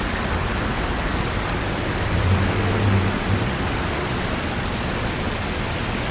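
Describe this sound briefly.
Steady hiss of rain on a city street, with the low sound of traffic beneath it.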